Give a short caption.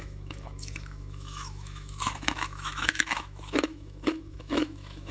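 Freezer frost being bitten and chewed close to the microphone.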